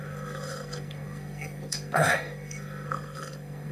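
A man sipping tea from a mug: a soft slurp in the first second or so, then a short hesitant "eh" about two seconds in, over a steady low hum.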